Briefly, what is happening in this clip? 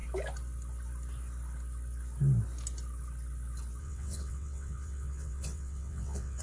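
Scattered small metallic clicks and taps of lock picks and a tension wrench working in an all-brass Yale 7-pin interlock padlock, over a steady low hum.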